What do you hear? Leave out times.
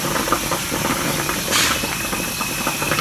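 Tocino boiling in its liquid in a wok: steady, dense bubbling and foaming, with a few sharper pops.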